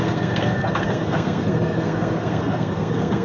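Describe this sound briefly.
Steady low machine hum of a shop's background, with a faint steady high-pitched whine and a few soft clicks.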